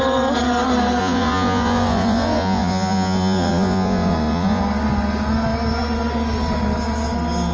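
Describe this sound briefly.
Radio-controlled model racing boat engine running at high revs on the water, a steady high-pitched whine whose pitch drifts up and down as it runs.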